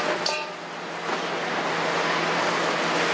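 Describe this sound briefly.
Kobelco 350 crawler excavator's diesel engine and hydraulics running steadily as the machine swings its raised boom and empty bucket away from the truck after dumping a load.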